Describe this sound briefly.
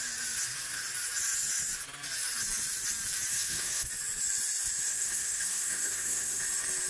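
Power tools working a cast aluminum bar.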